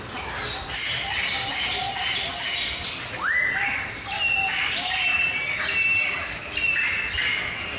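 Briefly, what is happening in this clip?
Many songbirds chirping and whistling at once, short calls and quick pitch sweeps overlapping throughout.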